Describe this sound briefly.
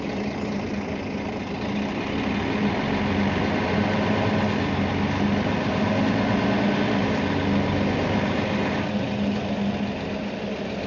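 Mercedes-Benz Citaro facelift city bus's rear-mounted engine idling steadily with the bus standing still.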